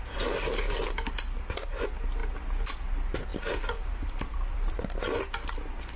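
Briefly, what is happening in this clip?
Close-miked eating of spicy braised fish.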